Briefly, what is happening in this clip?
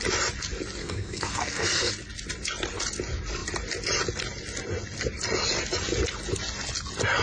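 Close-miked chewing and gnawing of sauced chicken pieces off the bone, an irregular run of wet clicks and smacks.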